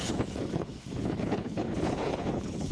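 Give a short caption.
Wind blowing across the microphone: a steady low rumble that rises and falls with the gusts.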